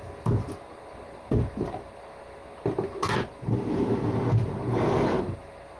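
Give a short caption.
Handling knocks and clicks as a gloved hand unfastens and lifts the metal build plate off a Geeetech Alkaid resin 3D printer and works the lid off a plastic tub. About a dozen separate knocks.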